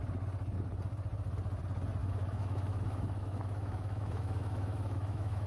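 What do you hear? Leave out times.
Motorcycle engine running steadily at low speed, a constant low drone.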